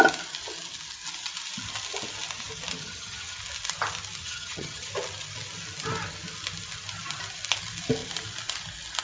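Shredded cooked chicken frying in an onion and spice masala in a nonstick pan, with a steady sizzle. Scattered scrapes and taps come from a wooden spatula stirring it.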